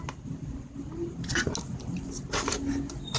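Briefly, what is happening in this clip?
Handling noises on a workbench.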